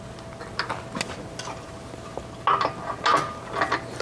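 A handful of faint, separate clicks and taps from a Yakima SwingDaddy swing-away hitch bike rack as its swing arm is locked and tightened back in place.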